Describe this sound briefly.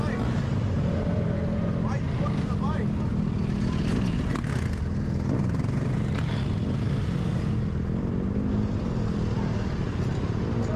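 Dirt bike engines idling steadily, with people's voices mixed in.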